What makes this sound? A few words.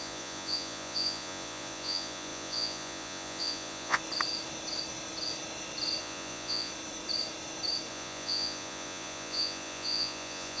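cricket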